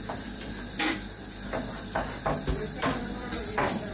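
A spoon clicking against a dish several times while beaten egg is spooned out. The light knocks come at irregular intervals, with the sharpest about a second in, at three seconds and near the end.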